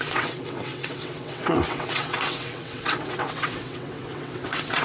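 Papers and books being shuffled and moved about by hand: scattered rustles and light knocks, with a short murmur about one and a half seconds in and a steady low hum underneath.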